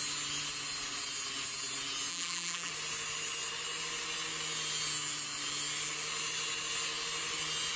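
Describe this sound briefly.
Angle grinder with a flap disc grinding down the edges of a steel brake pedal: a loud grinding hiss over the motor's whine.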